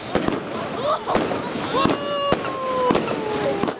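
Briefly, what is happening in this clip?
A fireworks display going off, with dozens of sharp bangs and crackles in quick, irregular succession. People's voices call out in rising and falling tones between the bangs.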